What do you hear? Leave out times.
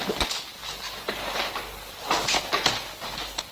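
Irregular thuds and scuffs of feet stepping and shifting on a gym floor, with blocks and kicks landing, during a paired sambo drill of defences against kicks and punches. A steady low hum runs underneath.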